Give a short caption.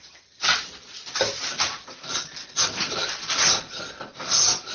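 Hand tool scraping and shaving the edge of a wooden axe-handle blank.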